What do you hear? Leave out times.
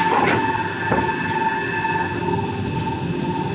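Paper towel rewinding line running at a steady speed.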